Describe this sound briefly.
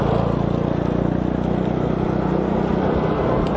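Steady wind and road noise from a moving electric bike.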